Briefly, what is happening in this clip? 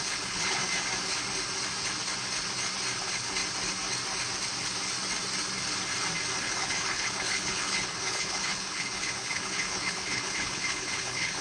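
Handheld electric blender with a whisk attachment running steadily as it whips egg yolks with sugar in a plastic jug: a constant motor noise with a thin high whine.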